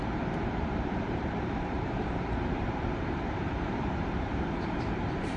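Steady, unbroken rushing roar of a large waterfall.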